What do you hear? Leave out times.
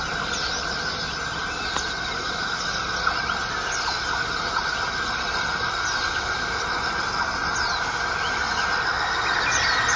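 A two-car hybrid diesel railcar approaching along the track.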